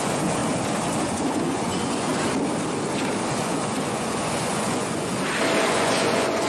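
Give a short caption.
Steady, even noise of fruit-processing machinery running as pineapples move over rollers and conveyors.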